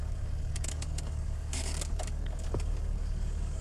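Chevrolet S10 pickup's eight-valve flex-fuel four-cylinder engine idling steadily from cold just after starting, heard from inside the cab, with a few light clicks over it.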